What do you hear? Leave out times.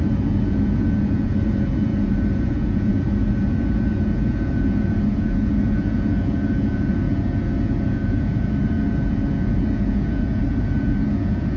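Rolls-Royce RB211-535 turbofans of a Boeing 757-200 spooling up to takeoff thrust, heard from inside the cabin.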